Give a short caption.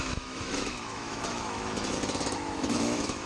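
1992 Kawasaki KX250 two-stroke dirt bike engine being ridden hard. It revs up and falls back over and over as it climbs through the gears, shifts and comes off the throttle, with wind noise rushing over the microphone.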